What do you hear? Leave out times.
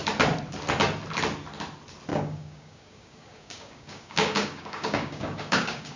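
Cat claws scratching the sisal mat of a wooden scratcher bed, in two bouts of quick strokes.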